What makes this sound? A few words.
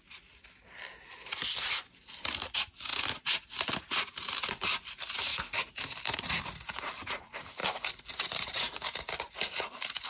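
scissors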